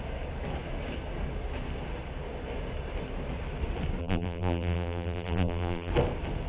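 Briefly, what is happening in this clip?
Passenger train running, heard from inside the carriage.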